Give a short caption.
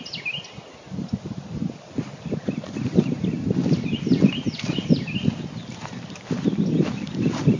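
Footsteps on a dry lawn.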